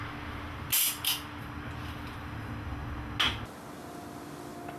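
Three sharp metallic clicks from a revolver held to the head: one about a second in, a second a moment later, and a third at about three and a half seconds. They are the hammer and trigger snapping on an empty chamber in a game of Russian roulette.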